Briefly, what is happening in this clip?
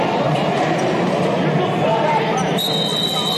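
Hubbub of many overlapping voices echoing in a large arena, cut through by several long, steady high tones.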